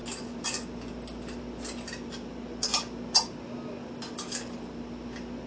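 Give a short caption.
Irregular sharp clicks and small taps, about a dozen spread unevenly, from bicycle rack parts and tools being handled during disassembly. A faint steady hum lies underneath.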